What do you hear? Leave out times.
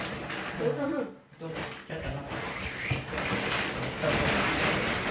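People talking in a small room, with rustling and bumps as large woven plastic storage bags are moved and lifted.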